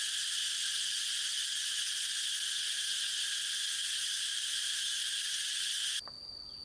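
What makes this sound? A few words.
insects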